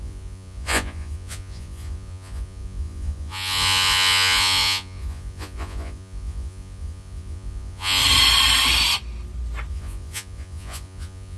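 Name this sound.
drill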